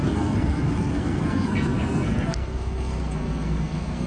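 Murmur of a crowd in a busy paved city square, with faint voices over a steady rumble. About two and a half seconds in, a sharp click ends it and a quieter, steady low hum takes over, the room sound of an indoor car park.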